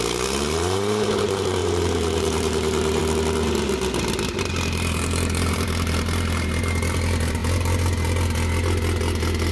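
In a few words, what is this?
car engine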